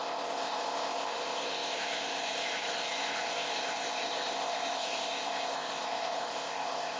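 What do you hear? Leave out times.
Hair dryer running steadily: an even rush of blowing air with a thin steady whine.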